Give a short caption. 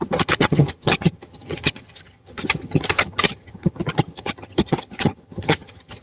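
Rigid foam insulation being broken and scraped by hand off the sheet-metal walls of a mini fridge cabinet: irregular crunching, crackling and scraping in spurts.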